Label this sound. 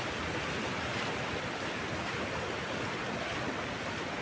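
floodwater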